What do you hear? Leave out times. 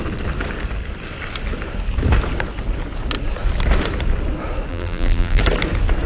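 Mountain bike riding fast down a dirt forest trail over roots: a continuous rumble of tyres on dirt and wind on the camera microphone, with frequent sharp knocks and rattles from the bike as it hits bumps.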